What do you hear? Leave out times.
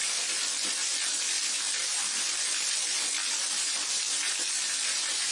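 Waterfall: a steady rush of falling water, an even hiss that does not change.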